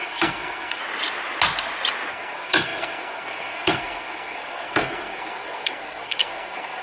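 Axe chopping into the trunk of a large tree: five heavy strikes about a second apart, which stop about four and a half seconds in.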